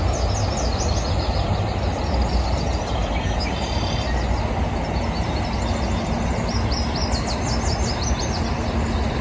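River water flowing steadily over a shallow, rocky bed, a constant rushing. A bird calls over it in short bursts of rapid high chirps, several times.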